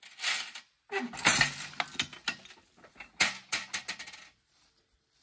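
Metal clinking and rattling in three bursts, the loudest about one and a half seconds in.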